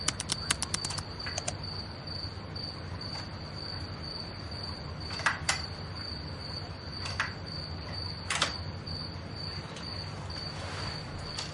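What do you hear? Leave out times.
Crickets trilling in one steady high note over a low hum.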